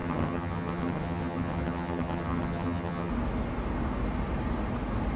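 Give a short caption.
Compressed-air spray gun hissing steadily as it sprays Cerakote coating, over a constant low hum.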